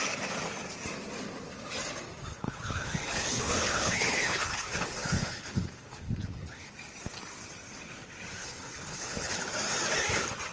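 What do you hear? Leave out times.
Traxxas E-Revo brushless RC truck's electric motor whining up and down in about four bursts as it speeds up and slows, with its tyres hissing through snow and slush.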